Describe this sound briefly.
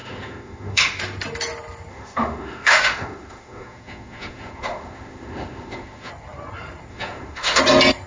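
Irregular light clicks and knocks of hand-tool work on parts, with a few sharper taps.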